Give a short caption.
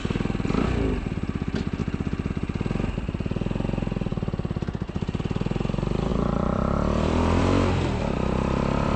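A 125cc motorcycle engine, fitted with an aftermarket intake and exhaust and with ignition advanced to 42 degrees, pulls away and accelerates.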